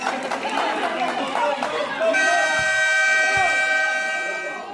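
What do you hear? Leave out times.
Spectators talking and shouting around a basketball court.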